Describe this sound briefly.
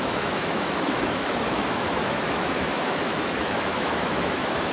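Steady rushing of a stream running over rocks.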